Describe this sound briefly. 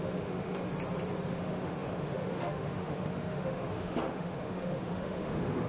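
Samosas deep-frying in a large iron kadai of hot oil: a steady sizzle over a constant low rumble, with a few faint clicks.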